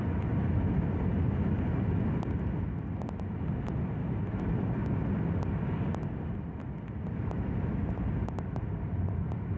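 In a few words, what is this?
car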